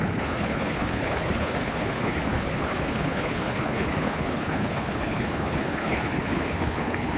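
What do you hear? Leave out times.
Creek cascades rushing steadily, the water running high after heavy rain.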